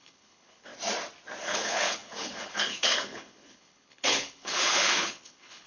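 Scraping and rubbing from about a second in, with small knocks, then a sharp knock about four and a half seconds in followed by a second more of scraping: objects being handled and shifted around a riding lawn mower.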